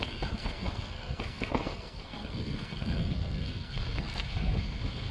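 Mountain bike riding down a dirt trail: wind buffeting the microphone and a steady rumble of tyres over the ground, with scattered clicks and knocks from the bike and trail.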